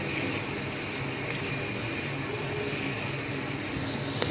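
Steady background hiss, even throughout, with one faint click near the end.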